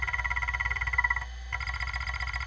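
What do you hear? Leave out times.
Kalok KL-320 MFM hard drive running: a steady high-pitched whine with the head actuator seeking in a fast, even buzz of ticks.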